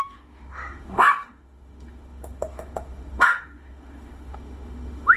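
A six-week-old puppy giving four short, high-pitched yaps, spaced a second or two apart, with a few faint clicks between the second and third.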